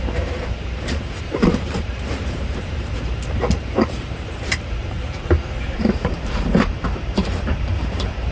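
Scissors cutting open packing tape on a cardboard box: scattered clicks, snips and taps of the blades and hands against the cardboard, with two louder knocks about one and six seconds in.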